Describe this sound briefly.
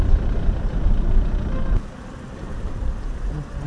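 Low, steady rumble of a vehicle engine, a bus or similar heavy vehicle, heard in open-air road ambience.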